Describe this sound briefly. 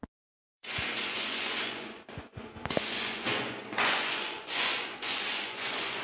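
Spark-throwing metalwork on a steel staircase.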